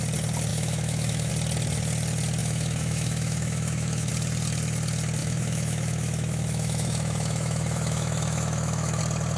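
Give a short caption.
International Harvester tractor engine running steadily at a constant speed, driving a freshly sharpened buzz saw.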